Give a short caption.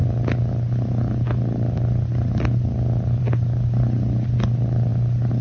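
Seal-point cat purring steadily close up, with faint scattered clicks over the purr.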